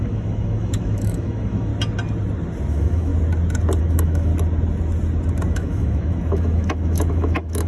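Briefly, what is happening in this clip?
Hand tools on a truck's fan hub: a ratchet and metal tools clicking and clinking irregularly, some strikes ringing briefly, over a steady low hum.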